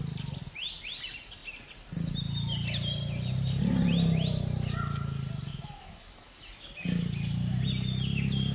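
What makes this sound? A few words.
animals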